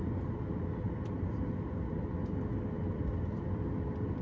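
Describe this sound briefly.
Cabin noise of a Boeing 737-8 MAX taxiing, its CFM LEAP-1B turbofans running steadily: a low rumble with a steady hum on top.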